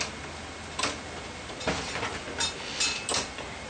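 Light metallic clicks of Silver Reed 840 knitting-machine needles being pushed by hand along the needle bed into forward position, one needle at a time. About seven irregular clicks in four seconds.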